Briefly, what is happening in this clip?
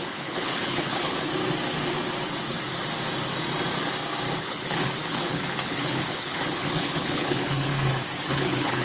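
Electric food processor's motor running steadily as carrots are pushed down the feed tube and grated.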